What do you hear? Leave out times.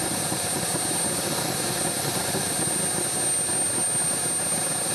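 Small RC turbine jet engine running at idle.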